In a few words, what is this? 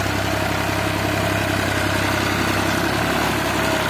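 tractor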